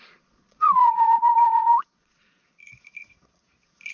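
One loud whistle lasting a little over a second, starting slightly higher and sliding down to a steady held note. Faint short high chirps follow about a second later and again near the end.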